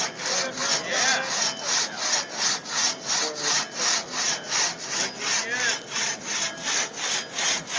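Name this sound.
crosscut saw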